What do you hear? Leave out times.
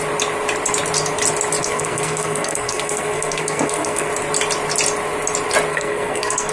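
Cabbage pakoras deep-frying in hot oil in a frying pan: a steady sizzle with dense crackling, over a steady hum.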